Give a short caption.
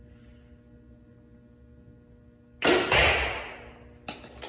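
A compound bow firing off a back-tension release, which goes off on steady pulling rather than on a trigger.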